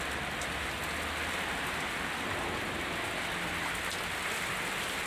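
Heavy downpour: a steady, loud hiss of rain, with the low hum of car engines as cars wade slowly through a flooded street.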